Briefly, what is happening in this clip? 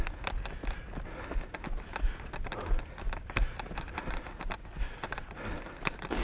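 Wheels of a dog-drawn rig rolling fast over a rough, frosty grass track: a dense, irregular crackling and rattling that runs on without a break, over a low rumble of wind on the microphone.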